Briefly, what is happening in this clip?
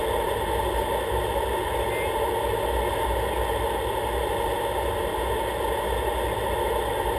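Light aircraft's engine running steadily on approach, a constant even drone heard inside the cockpit.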